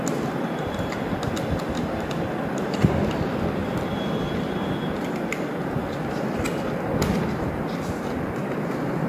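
Scattered light clicks and ticks of enamelled copper wire and a plastic stator frame being handled during hand winding, with a small thump about three seconds in, over a steady background rumble.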